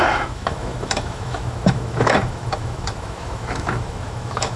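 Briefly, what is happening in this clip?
Wrench on the mounting nuts of a BMW E46 DSC hydraulic unit, with irregular metallic clicks and taps as the nuts are loosened and pulled off.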